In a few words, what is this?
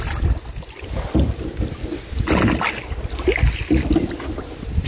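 oars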